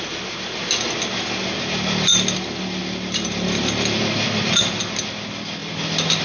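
Sharp metallic clinks of a chuck key being worked in a lathe's four-jaw chuck as the jaws are tightened down on a brake rotor. There are several single clinks a second or two apart over a steady low hum.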